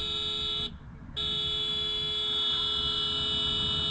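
Motorcycle horn honking: a honk of about a second, a brief break, then a long steady honk.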